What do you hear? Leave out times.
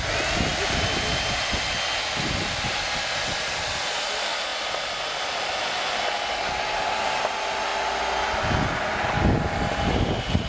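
Stihl chainsaw running at high revs as it carves into a wooden figure, its pitch wavering slightly as the cut takes and releases the load.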